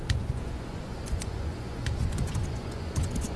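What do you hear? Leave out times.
Computer keyboard typing: scattered keystrokes, a few at a time with short pauses between, as a line of code is entered.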